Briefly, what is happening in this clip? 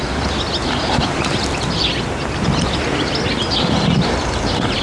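A Haflinger horse rolling in a sand arena: dull thuds and scuffs of its body and legs in the sand.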